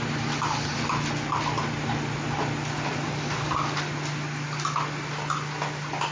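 Cats and dogs eating dry kibble from bowls: irregular small clicks and crunches, a few each second, over a steady low hum.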